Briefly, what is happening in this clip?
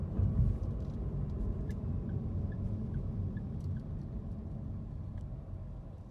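Car cabin noise in city traffic: a steady low rumble of road and engine.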